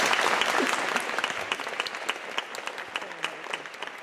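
Wedding guests applauding, loudest at the start and then thinning out into scattered individual claps.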